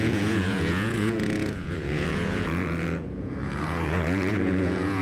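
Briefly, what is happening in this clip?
Several motocross dirt bikes racing past with their engines revving hard, the pitch rising and falling repeatedly as the riders work the throttle.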